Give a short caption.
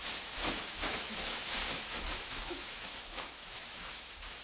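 Rustling of bulky costumes and irregular thumps from people dancing, over a steady hiss.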